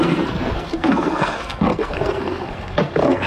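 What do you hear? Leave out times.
Double-bladed kayak paddle strokes.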